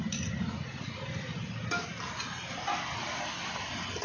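Spinach and vegetables sizzling quietly in a metal kadai, with about four sharp clicks of a metal spatula against the pan as they are stirred.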